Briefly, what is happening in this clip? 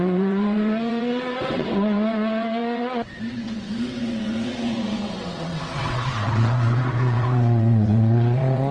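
Rally car engine at hard throttle, its note climbing and dropping with gear changes.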